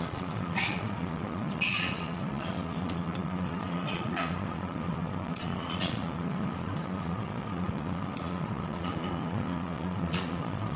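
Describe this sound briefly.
Eating sounds from a mukbang of soto ayam: noodles and broth being slurped and chewed.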